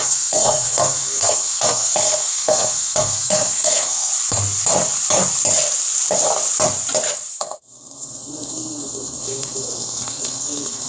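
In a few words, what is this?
frying food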